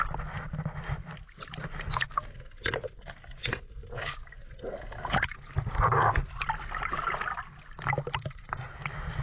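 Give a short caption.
Seawater sloshing and splashing against a camera bobbing at the surface, with gurgling and bubbling as it dips under and comes back up, and many short sharp splashes throughout.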